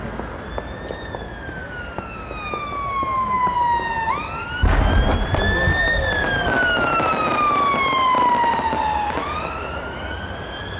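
Emergency vehicle siren wailing: its pitch climbs quickly, then glides slowly down, about every five seconds. A low bang with crackling comes about four and a half seconds in, where a firework bursts.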